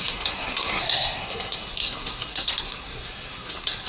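Typing on a computer keyboard: a fast, irregular run of key clicks as a line of text is entered, easing off briefly near the end.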